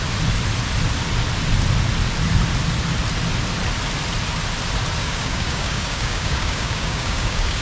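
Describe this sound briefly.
Steady rain falling.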